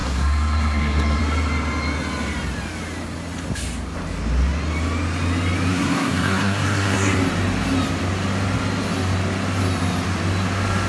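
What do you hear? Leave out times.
Heavy diesel earthmoving machine running under load with a steady low rumble.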